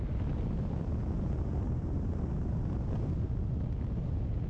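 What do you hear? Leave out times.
Onboard sound of an FMS Futura 80mm 6S electric ducted-fan jet in low flight: air rushing past the camera together with fan noise.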